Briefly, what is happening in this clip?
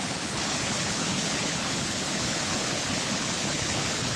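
Debris flow in a mountain torrent: a steady rushing of muddy water and debris down the channel.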